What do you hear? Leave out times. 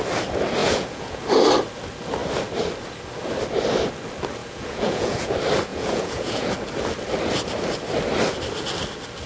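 Horse breathing and blowing through its nostrils in irregular short bursts.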